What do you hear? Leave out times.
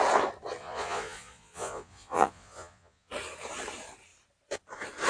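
Bubble wrap rustling and crinkling as it is pulled open by hand, in several uneven bursts with a couple of short sharp crackles.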